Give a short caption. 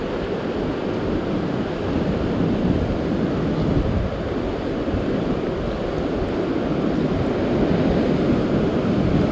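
Sea surf washing over a rock ledge and breaking on nearby rocks, a steady rushing wash, with wind buffeting the microphone.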